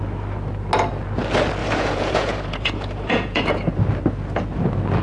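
Spoons and small spice dishes clicking and clinking against each other on a countertop as spices are measured out, with a soft rustle early on and one louder clink a little past halfway.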